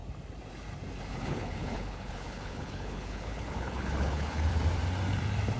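A vehicle driving through deep floodwater: a steady rush and splash of water over a low engine rumble, both growing louder toward the end, then cutting off suddenly.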